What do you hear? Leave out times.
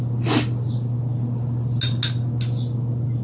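Metal spoon clinking and scraping against a ceramic bowl and plate as food is scooped: about a dozen sharp, irregular clinks with short scrapes between them, over a steady low hum.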